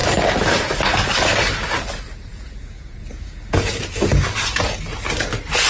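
Curled sheets of sticker paper and vinyl being handled on a table: paper rustling and sliding with small taps, pausing for about a second and a half midway before starting again.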